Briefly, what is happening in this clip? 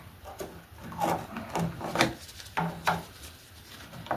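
Fittings being handled and fitted inside a toilet cistern as the flush lever is put onto a new siphon: faint, scattered clicks, knocks and rubbing.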